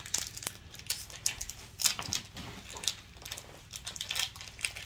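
Cadbury Five Star chocolate bar wrapper crinkling in the hands as it is torn open: a run of short, irregular crackles.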